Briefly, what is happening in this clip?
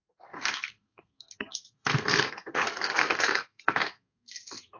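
Small plastic LEGO pieces clicking and rattling as hands sift through and handle loose bricks. The sound comes as scattered single clicks and several longer rattling bursts.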